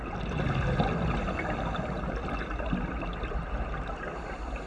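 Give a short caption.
Underwater sound of scuba breathing through a regulator.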